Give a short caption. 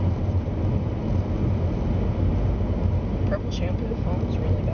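Moving car heard from inside the cabin: a steady low rumble of road and engine noise.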